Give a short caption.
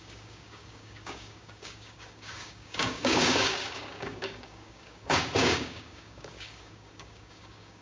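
Side panel of a computer case being slid onto the chassis and handled.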